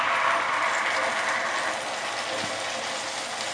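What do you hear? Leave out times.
Spiced yogurt gravy poured into a hot kadhai of fried onion and garlic, sizzling in the oil.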